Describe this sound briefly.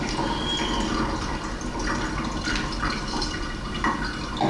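Green spent nitric-acid solution being decanted from a glass jar into a paper coffee filter, trickling and dripping through into a plastic measuring jug as the solution is drawn off the gold.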